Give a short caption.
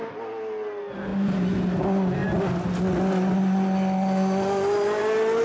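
Ferrari F430 race car's V8 engine passing at speed, its note dropping in pitch as it goes by.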